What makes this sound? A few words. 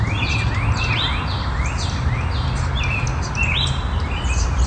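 bird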